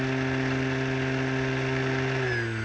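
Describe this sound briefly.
Electric motor and propeller of a Sport Cub RC model plane running in flight, heard from a camera on the plane itself.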